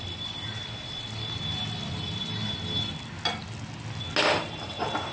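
Boiled egg halves being set into curry gravy simmering in a frying pan, over a low steady hum. There is a light click about three and a half seconds in, and a sharp knock, the loudest sound, about a second later.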